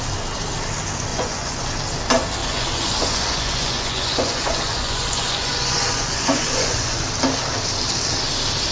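Pumpkin pieces sizzling in oil in a non-stick frying pan as a spatula stirs them, with a few light knocks of the spatula on the pan. The curry's liquid has cooked off, so the vegetables are frying in the separated oil.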